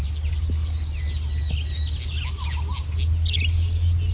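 Songbirds chirping and calling in scattered short notes, with a warbling call about two and a half seconds in, over a steady high-pitched insect drone. A steady low rumble runs underneath.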